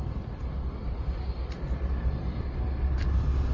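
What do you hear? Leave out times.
Steady low rumble of sea wind buffeting the phone's microphone, with a few faint clicks scattered through it.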